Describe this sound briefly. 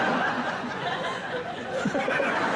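Studio audience laughing, breaking out suddenly and holding strong throughout.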